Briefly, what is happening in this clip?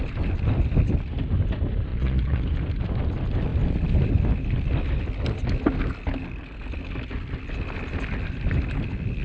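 Mountain bike rolling fast down a dirt trail: steady rumble and rattle of tyres and frame over rough ground, with wind on the microphone and sharp knocks over bumps. An on-and-off steady high whine from the bike runs under it.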